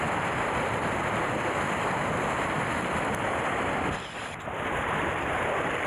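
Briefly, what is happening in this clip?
Sea waves washing against the rocks below a breakwater, mixed with wind buffeting the microphone in low gusts.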